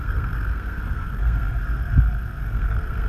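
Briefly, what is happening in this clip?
Wind rushing and buffeting over the camera microphone as a paraglider flies: a steady low rumble with a band of hiss. A faint tone rises and falls gently at times.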